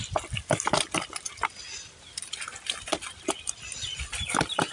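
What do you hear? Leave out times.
Small live fish flapping and slapping in a plastic tub as a woven bamboo fish trap is emptied over it.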